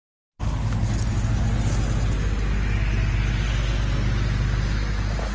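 About a second of silence, then steady wind buffeting the microphone in the open air, a constant low rumble with a rushing hiss above it.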